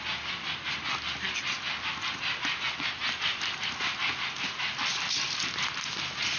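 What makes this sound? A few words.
steam locomotive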